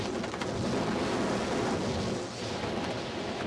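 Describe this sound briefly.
Freefall wind rushing and buffeting over the camera microphone in a skydive: a loud, steady rush of noise.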